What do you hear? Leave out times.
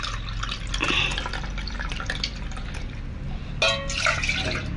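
Milk pouring in a steady stream from a blender jar into a plastic measuring cup, filling it to half a cup.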